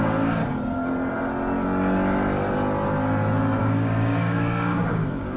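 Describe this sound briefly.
Koenigsegg Agera's twin-turbo V8 heard from inside the cabin, accelerating hard through the gears.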